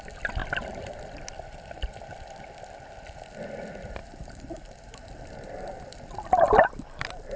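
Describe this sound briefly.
Muffled underwater water noise from a camera held under the surface: gurgling and sloshing.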